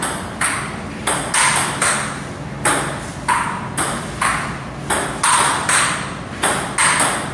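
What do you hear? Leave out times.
Table tennis rally.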